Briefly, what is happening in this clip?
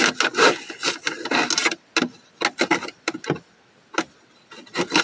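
An action figure's packaging being worked open by hand.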